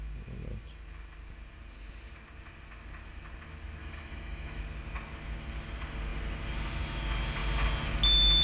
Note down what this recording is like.
At the local civil protection and fire brigade department. Starting with the sound of a vibrating mobile messenger that receives an alarm message. Followed by different sounds and signals that are typical for the work at this operations center. Thanks a lot to Zenterchef Marc Portzen for his support to record these sounds. You can find more informations about the centre d' ìntervention here: Hosingen, Einsatzzentrum, Signale und Alarmgeräusche, Im regionalen Erste-Hilfe- und Feuerwehrzentrum. Zunächst das Geräusch eines vibrierenden mobilen Meldegeräts, das eine Alarmmeldung erhält. Gefolgt von anderen Geräuschen und Signalen, die typisch für die Arbeit in diesem Einsatzzentrum sind. Vielen Dank an den Chef Marc Portzen für seine Unterstützung für die Aufnahme dieser Geräusche. Hosingen, centre d'intervention, signaux et bruit d'une alame, Au service local de protection civile et de lutte contre les incendies.